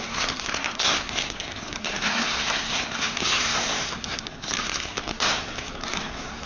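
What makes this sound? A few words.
plastic bag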